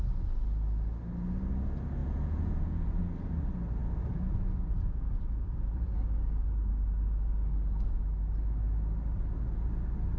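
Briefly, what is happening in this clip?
Car driving along, with a steady low mix of engine and road noise. The engine note rises and falls a few times as the speed changes.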